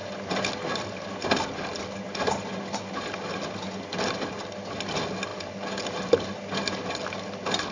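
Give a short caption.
Front-loading washing machine on a wash tumble, drum motor humming while a soaked plush toy and water slosh and drop inside the turning drum.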